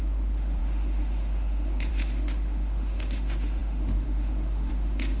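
Computer keyboard keys tapped in a few short clusters of quick clicks, starting about one and a half seconds in, over a steady low electrical hum.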